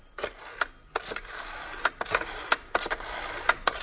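A telephone being redialed after the other end has hung up: a run of irregular clicks and rattles over a steady hiss.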